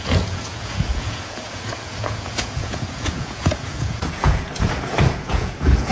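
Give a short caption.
Footsteps on wet pavement.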